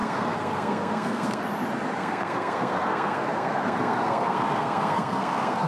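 Steady road traffic noise, the continuous hum of passing cars, with no single event standing out.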